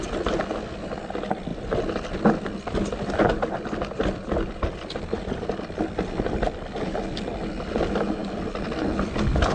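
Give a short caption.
Santa Cruz Heckler mountain bike riding down a dirt forest trail: steady tyre noise over the ground, with frequent knocks and rattles from the bike over bumps.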